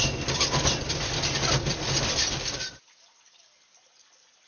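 Electric rack-railway carriage running uphill, heard from inside: a steady low hum under dense clattering and rattling, which cuts off abruptly about three seconds in.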